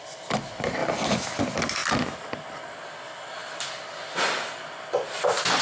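Knocks and clatter of hands handling things at a fridge and its wiring: a quick run of sharp knocks in the first two seconds, a quiet stretch, then more knocks and a louder clatter near the end.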